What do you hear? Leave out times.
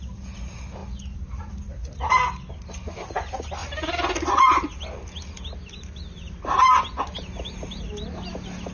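Chickens clucking and calling.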